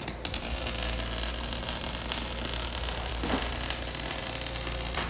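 Electric arc welding on a steel frame: the arc strikes about a third of a second in and crackles and hisses steadily, with spatter, for about five seconds, then cuts off suddenly as the weld is broken off.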